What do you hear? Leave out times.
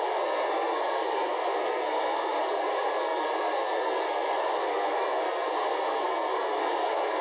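Amateur radio FM receiver tuned to the SO-50 satellite downlink, giving a steady radio hiss with no voice coming through.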